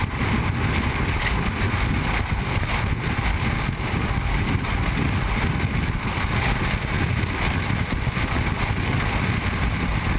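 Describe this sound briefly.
Steady rush of wind and tyre-on-road noise from a moving car, picked up by a camera mounted low on the car's side close to the wheel.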